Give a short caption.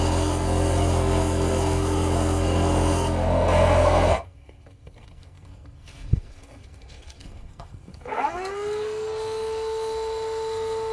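Electric kite pump blowing drilling dust out of a hole drilled in a concrete slab, its motor running with a steady hum.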